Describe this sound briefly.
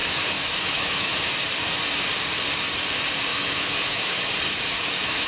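Steady, even hiss that does not change, with no distinct knocks or scrapes standing out.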